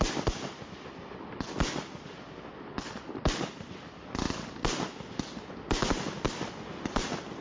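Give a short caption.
Aerial fireworks display: firework shells bursting in a rapid barrage of some thirty sharp bangs, each trailing an echo.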